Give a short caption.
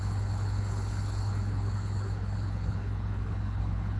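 Steady low hum with a faint even hiss under it: quiet room tone with no distinct sound events.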